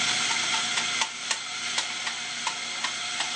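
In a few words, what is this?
machine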